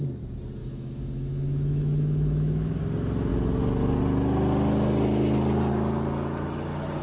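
Lifted pickup truck driving past, its engine note climbing as it accelerates. It is loudest about five seconds in as it goes by, then eases off.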